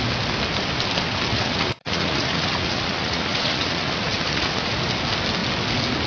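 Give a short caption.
Steady heavy rain, a dense even hiss of falling water, with three brief dropouts to silence where the track is spliced.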